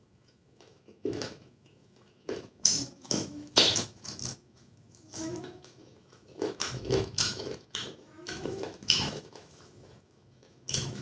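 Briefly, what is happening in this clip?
Close-up eating sounds of a man eating rice and chicken curry by hand.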